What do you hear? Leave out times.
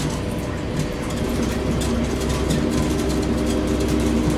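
Volvo Olympian double-decker bus's diesel engine heard from inside the passenger saloon as the bus pulls away and accelerates, its note climbing.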